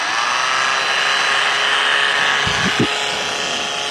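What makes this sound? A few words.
polisher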